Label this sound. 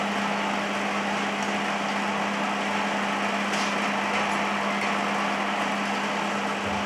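bolts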